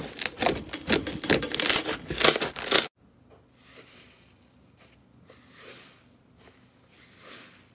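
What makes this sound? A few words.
slime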